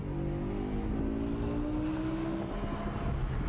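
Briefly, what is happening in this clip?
2010 BMW M6's naturally aspirated V10, heard from inside the cabin, revving hard under acceleration.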